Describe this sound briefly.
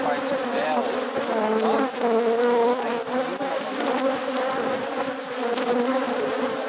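Many honey bees buzzing in a loud, steady drone while a hive is being worked, the hum wavering slightly in pitch.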